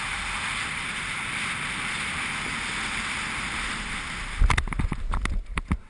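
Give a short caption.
Steady wind rushing over the camera microphone as a skydiver flies a parachute canopy low over the grass on final approach.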